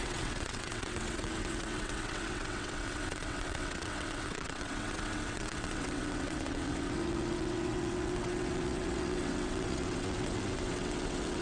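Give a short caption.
Red Cat CT70-clone mini bike's small single-cylinder engine running under way on a road ride.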